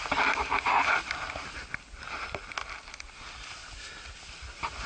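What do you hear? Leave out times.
Scuffs, scrapes and sharp knocks of a climber's hands and shoes on limestone rock.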